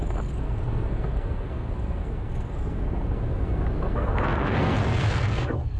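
Wind rushing over an action camera's microphone in paraglider flight: a steady low rumble, with a louder rush of wind about four seconds in that lasts over a second.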